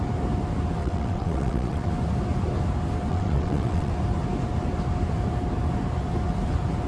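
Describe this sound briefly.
Scania L94UB bus with a ZF automatic gearbox, heard from inside the saloon while cruising at steady speed. There is a constant engine and road rumble and an unbroken steady whine from the driveline.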